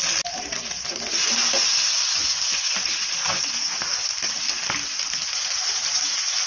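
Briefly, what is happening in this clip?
Fish steaks shallow-frying in hot oil in a seasoned cast-iron pan: a steady sizzle with small crackles and pops.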